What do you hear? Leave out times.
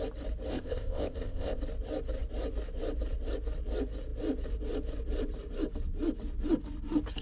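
Bow saw cutting through a green cherry-wood branch.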